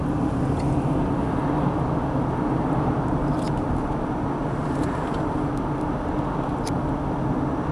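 Steady engine and tyre noise of a car driving at road speed, heard from inside the cabin as an even low rumble.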